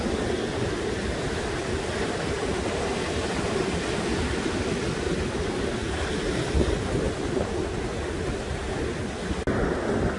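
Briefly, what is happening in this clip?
Ocean surf washing in over a sand and pebble beach, a steady rush of waves with wind buffeting the microphone. The rush shifts abruptly a few times.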